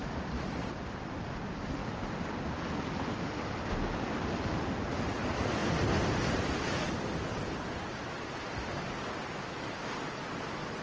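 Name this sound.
surf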